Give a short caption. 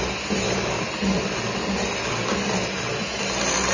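Electric hand mixer running, its beaters churning thick pumpkin cake batter in a glass bowl, with a few sharp clicks along the way.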